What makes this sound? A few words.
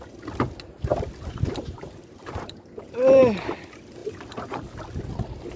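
man grunting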